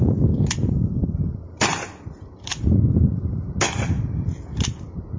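Dipo P3 PCP air pistol, a 4.5 mm steel-BB single-action revolver, firing three shots about two seconds apart. Each shot is a sharp crack with a short ringing tail, and a lighter click falls between the shots.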